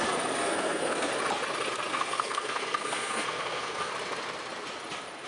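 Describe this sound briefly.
Class 40 diesel locomotive 40106 passing under power with its coaches: the turbocharger whistle of its English Electric 16SVT engine climbs steadily in pitch over the engine's rumble and the clatter of wheels on the rail joints.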